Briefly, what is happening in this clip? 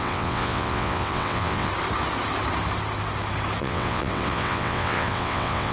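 Aerial fireworks shells bursting.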